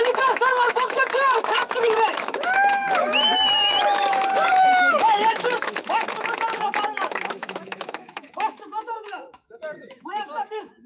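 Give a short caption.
A man's voice amplified through a handheld megaphone, addressing a crowd in loud stretches of speech.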